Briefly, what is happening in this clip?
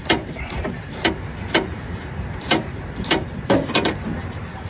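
Sharp metallic clicks and knocks from a 10 mm socket driver working the bolts that hold the exterior door handle inside a Toyota Tacoma's steel door.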